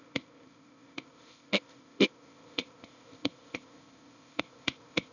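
Stylus tip tapping and ticking on a tablet's glass screen during handwriting: a string of short, irregular clicks, about two a second.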